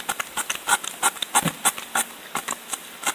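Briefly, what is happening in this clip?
A cat chewing a raw chicken wing, bone and all.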